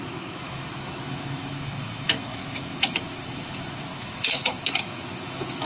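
Sharp metallic clinks and taps of hand tools on brake parts as a car's front brake is refitted. There is a single click about two seconds in and another about two and a half seconds in, then a quick cluster of louder clinks just before five seconds, and faint taps near the end, all over a steady low hum.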